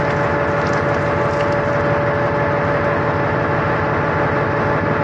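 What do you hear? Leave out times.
Ship's machinery running steadily: a constant drone with a steady hum.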